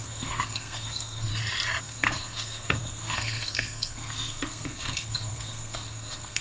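Boiled potato cubes being mashed by hand in a plastic bowl: faint, irregular soft squishes and clicks over a steady low hum.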